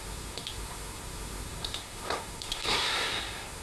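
Computer mouse clicking, about six short, sharp clicks spread over a few seconds, with a faint steady low hum underneath.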